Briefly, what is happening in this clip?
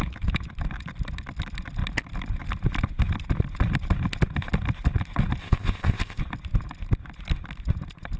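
A GoPro strapped to a running dog's harness, knocking and rattling in a dense clatter over wind rumble on the microphone.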